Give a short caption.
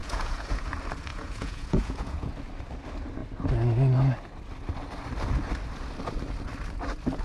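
Mountain bike tyres rolling over dry fallen leaves and dirt on a forest trail: a steady crackling rustle with the bike rattling over the ground.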